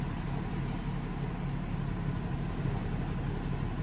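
Kenworth truck's engine running steadily, a low even rumble heard from inside the cab.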